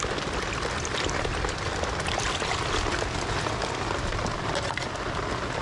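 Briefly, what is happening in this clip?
Steady rain falling.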